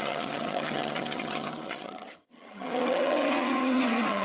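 Rally car engine running hard at high revs as the car slides off a gravel corner, its note wavering and dipping briefly near the end. Before it, about two seconds of scuffling noise with clicks and knocks, which cuts off abruptly.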